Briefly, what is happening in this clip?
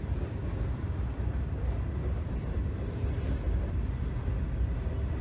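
A train's cars rolling past on the track with a steady heavy rumble, the wheels clicking rapidly over the rail joints.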